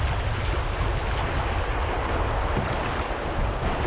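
Steady rush of river water, with wind rumbling on the microphone.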